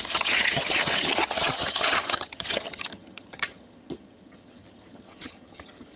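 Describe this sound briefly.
Hockey card pack wrapper being torn open and crinkled by gloved hands, a dense crackling rustle.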